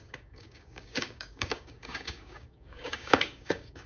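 Cardboard box being opened by hand: packing tape picked and peeled off, then the flaps pulled open, making a string of sharp cardboard clicks and scrapes. The loudest snap comes a little after three seconds in.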